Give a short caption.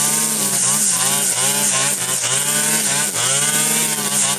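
Stihl FS 120 brush cutter's two-stroke engine running hard as it cuts thick grass, its pitch dipping and recovering over and over with each sweep through the grass, over a steady high hiss.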